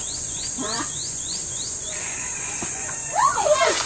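A steady high-pitched insect drone, with a run of short rising chirps, about four a second, over the first two seconds that sound like a bird calling. A man's voice is heard briefly near the end.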